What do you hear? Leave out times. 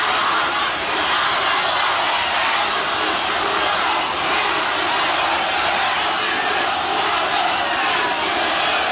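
A large rally crowd shouting and cheering en masse.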